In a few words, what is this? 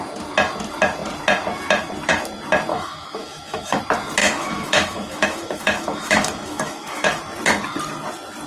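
spoon stirring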